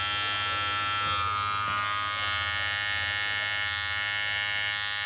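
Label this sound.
hair clipper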